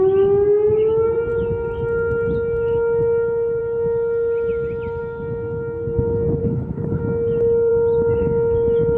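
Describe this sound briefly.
Federal Signal FS-2000 outdoor warning siren sounding a steady alert tone.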